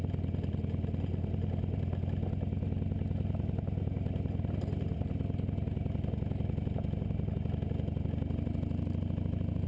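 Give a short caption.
A 2008 Harley-Davidson Sportster 883R's air-cooled V-twin running loud under way.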